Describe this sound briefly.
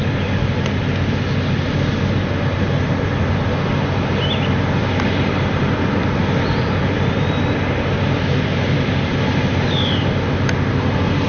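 Drilling rig and heavy equipment on a Marcellus shale gas well pad running: a steady low roar with a deep engine hum. A few short high chirps are heard over it.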